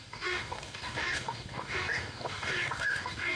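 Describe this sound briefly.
Chickens clucking in short, repeated calls, with light splashing and handling noise from mushrooms being washed by hand in a metal bowl of water.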